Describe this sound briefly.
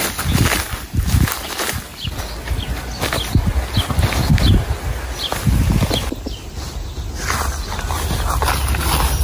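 Footsteps through tall grass and undergrowth, an irregular run of soft thuds with stems and leaves brushing.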